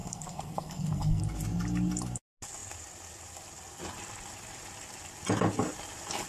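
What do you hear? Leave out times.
Tomato and seafood sauce simmering and bubbling in a frying pan. After a sudden cut, a serving utensil tosses spaghetti through the sauce, giving soft stirring noises and occasional sharp taps and scrapes against the pan.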